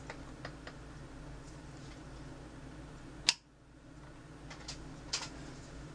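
A few small, sharp clicks and taps over a low, steady hum. The loudest click comes a little past halfway, and the hum briefly dips right after it.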